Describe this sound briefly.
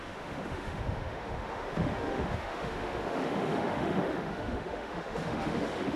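Rushing whitewater of a river rapid close to the microphone, swelling and fading as the kayak moves through it, with paddle splashes and wind buffeting the microphone.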